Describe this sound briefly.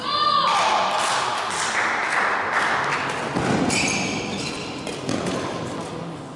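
Badminton play in a large echoing sports hall: a series of sharp racket hits on the shuttlecock and thuds on the court, with players' voices between them.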